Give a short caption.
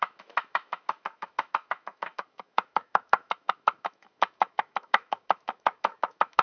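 Carved wooden chopper knocking on a wooden cutting board as it mashes baked eggplant.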